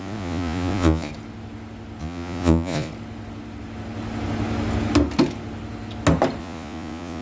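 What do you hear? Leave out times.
Freezer frost being scraped.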